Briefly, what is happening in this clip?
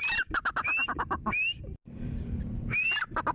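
Grey francolin (teetar) calling.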